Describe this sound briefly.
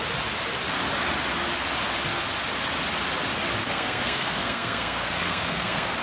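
Waves in a wave pool rolling in and breaking, a steady wash of surf.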